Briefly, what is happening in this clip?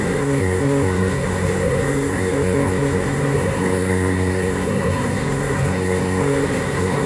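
Electric high-pressure air compressor running steadily with an even hum, pressurising a resealed valve to test it for leaks. It ends with a short hiss of air.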